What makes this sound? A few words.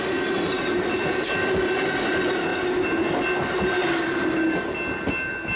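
passenger train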